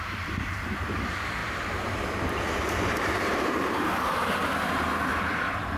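Fendt tractor running steadily while pulling a twin-rotor hay rake, the rotors sweeping through windrowed hay. It swells to its loudest about halfway through as the machine comes nearest, then eases off.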